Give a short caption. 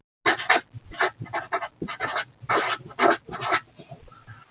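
Felt-tip marker writing on paper.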